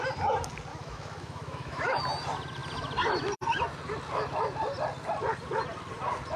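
Several dogs barking and yipping, faint and overlapping, in many short calls.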